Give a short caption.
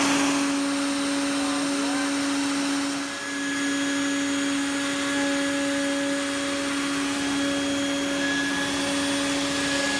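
CNC router spindle running with a steady whine while its small end mill cuts a carbon fibre sheet, over a steady hiss of cutting; the level dips briefly a few times.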